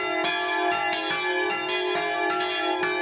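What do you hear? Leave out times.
Swinging bronze church bells pealing together.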